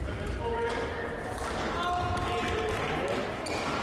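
Badminton rally in a large hall: rackets strike the shuttlecock with a few sharp cracks, and court shoes squeak in short, high pitched bursts on the court mat as the players move.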